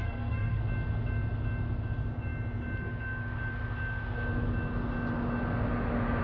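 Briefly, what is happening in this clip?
Freight train rolling past a grade crossing: a steady, dense low rumble of wheels on rail.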